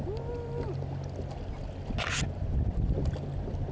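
A plastic kayak moving on a river, with a steady low rumble of wind and water on the microphone. A brief tone sounds near the start, a sharp hissing burst comes about two seconds in, and a few low knocks follow.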